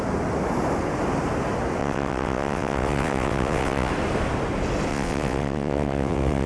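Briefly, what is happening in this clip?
Ocean surf rolling onto a beach.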